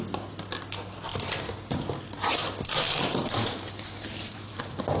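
Packaging of a sealed Topps Star Wars Signature Series trading card box being torn and crinkled open by hand, in irregular rustles and small clicks, loudest in the middle.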